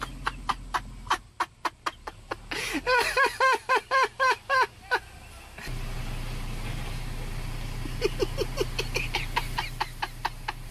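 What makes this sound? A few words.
laughter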